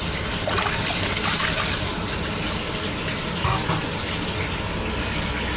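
Pot of coconut-milk laksa broth heating toward a boil: a faint steady hiss with a few soft bubbling pops, about half a second in and again around three and a half seconds in.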